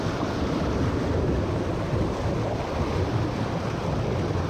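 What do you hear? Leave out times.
Water rushing and splashing along the hull of a J/120 sailboat under way, with wind on the microphone.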